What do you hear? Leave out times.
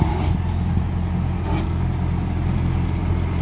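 A farm tractor's diesel engine runs steadily at low revs as it moves a trailer.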